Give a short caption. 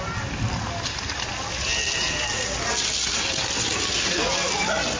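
Children's voices calling and chattering in the background.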